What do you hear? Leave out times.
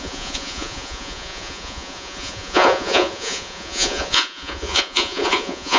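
Wooden slat side rails of a child's toy wagon knocking and scraping as they are handled.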